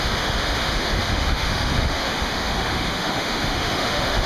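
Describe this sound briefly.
Small waves breaking and washing up on a sandy beach: a steady rush of surf, with a low rumble of wind on the microphone.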